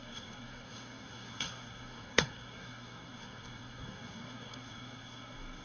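Trading cards handled by hand, a card slid into a clear plastic top loader with light plastic rustles and small clicks, and one sharp click about two and a half seconds in. A steady low hum runs underneath.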